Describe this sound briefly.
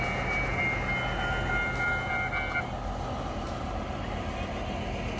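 Taiwan Railways R157 diesel-electric locomotive running with a steady low engine hum while it turns on the roundhouse turntable.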